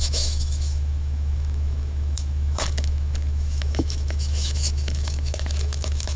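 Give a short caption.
Blocks of reformed, dyed gym chalk crushed and crumbled by hand: soft gritty crunching and rubbing with many small crackles, and sharp cracks as pieces break.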